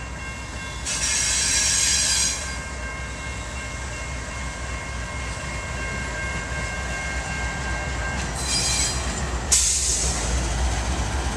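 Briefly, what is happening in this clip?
A GE Dash 9-40CW diesel locomotive's engine running with a steady low rumble as it rolls slowly closer, growing louder.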